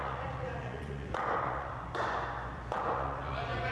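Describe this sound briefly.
A series of sharp thuds, about six or seven over the stretch, each ringing out with a long echo in a large, bare warehouse hall, over distant voices and a steady low hum.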